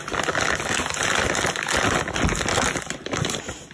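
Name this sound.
plastic bag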